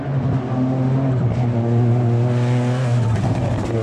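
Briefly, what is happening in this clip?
Rally car engine revving hard through the gears as the car approaches and passes.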